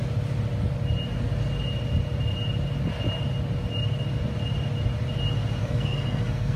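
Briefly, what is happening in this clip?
Steady low shop rumble with a constant hum throughout.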